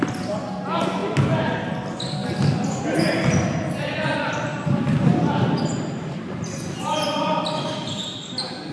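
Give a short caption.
Basketball bouncing on a hardwood gym floor during play, with indistinct shouts and calls from players, all echoing in a large hall.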